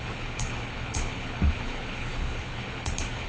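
A few faint, irregularly spaced computer mouse clicks over a steady low hum, with one soft low thump about halfway through.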